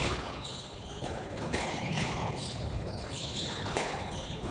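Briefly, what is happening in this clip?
Squash rally: the ball cracking off rackets and walls in a quick run of sharp hits, with shoes squeaking on the wooden court floor between them.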